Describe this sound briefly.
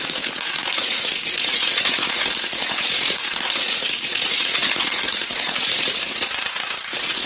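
Beetle sound: a dense, rapid crackling and clicking that keeps going without a break.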